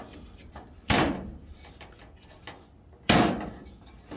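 Wiring connectors being pulled off the clips of a swamp cooler's control board: two sharp clacks about two seconds apart, with lighter clicks and handling noise between them.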